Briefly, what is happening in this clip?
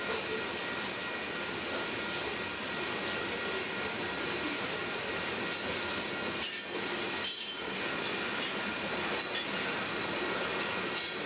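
Union Pacific freight train's covered hopper cars rolling past, a loud, steady noise of steel wheels on the rails with thin, steady, high wheel squeal.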